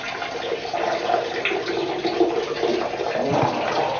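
A man urinating into a toilet: a steady stream splashing into water.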